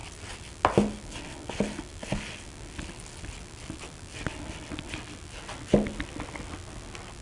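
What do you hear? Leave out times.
Wooden spoon stirring moist cornbread dressing in a large mixing bowl, knocking against the bowl's side.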